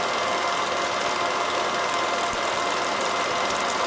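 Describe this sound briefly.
Home-movie film projector running: a steady mechanical whir with a fast, fine clatter from the film advance, unchanging throughout.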